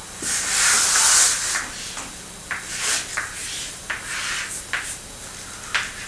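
Chalk on a blackboard: a longer rustle about half a second in, then a run of short scratchy strokes as a diagram is drawn, over a steady low hum.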